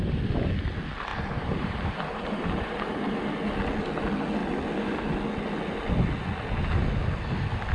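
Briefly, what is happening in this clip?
Wind buffeting the microphone of a camera on a moving mountain bike, over the rumble of knobby tyres rolling on a loose dirt and gravel road. The noise rises and falls with the gusts and the speed.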